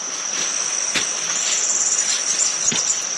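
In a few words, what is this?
insects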